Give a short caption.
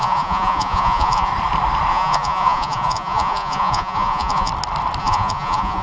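Road bike riding on tarmac heard from a bike-mounted action camera: steady wind and tyre noise, with many quick, irregular clicks and ticks over it.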